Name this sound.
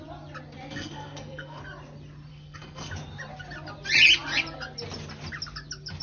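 cockatiel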